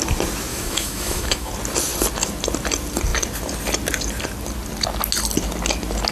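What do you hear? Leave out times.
Close-miked chewing of soft food: quiet wet mouth clicks and smacks.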